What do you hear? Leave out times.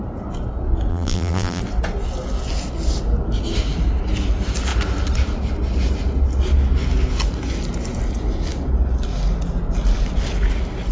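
Bonsai pruning scissors snipping small Chinese juniper branches, a run of irregular sharp clicks with the foliage rustling, as the branches are thinned out.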